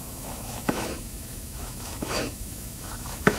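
Chef's knife slicing a red bell pepper on a wooden cutting board: three quiet cuts, each ending in a tap of the blade on the board, a second or so apart.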